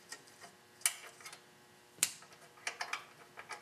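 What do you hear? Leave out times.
Socket ratchet wrench clicking as bolts on a lawn mower engine's shroud are turned out.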